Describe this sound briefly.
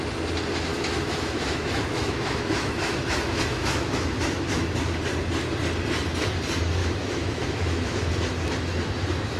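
Freight train of intermodal container cars rolling past, a steady rumble with wheels clicking over the rail joints.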